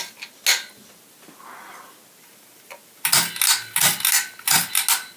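Sharp clicks: two single clicks near the start, then a quick run of about ten clicks over two seconds.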